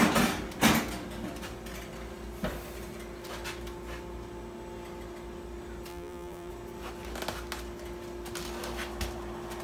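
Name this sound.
baking dish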